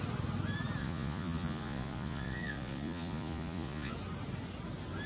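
Baby macaque giving short, high-pitched squeaks and squeals, several in a row at irregular intervals, typical of an infant's distress or begging cries while held by its mother.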